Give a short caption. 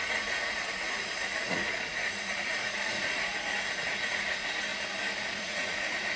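Steady steam hiss from a narrow-gauge steam locomotive, Manning Wardle 2-6-2T No.190 'Lyd', standing in steam.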